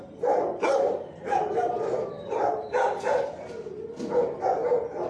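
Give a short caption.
Several dogs barking continuously in a shelter kennel block, the barks overlapping with no pause.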